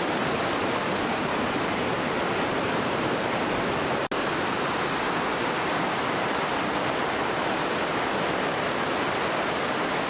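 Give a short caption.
Whitewater rapids rushing over rocks in a river.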